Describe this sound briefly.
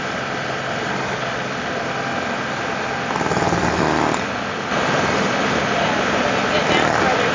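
John Deere 2038R compact tractor's diesel engine running steadily under PTO load, driving a Baumalight 1P24 stump grinder whose cutter wheel is grinding through dirt and leftover ash-stump roots.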